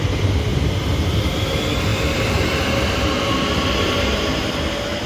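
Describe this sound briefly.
Southeastern Class 465 Networker electric multiple unit pulling out of the platform: a low running rumble with an electric motor whine that rises in pitch as it picks up speed.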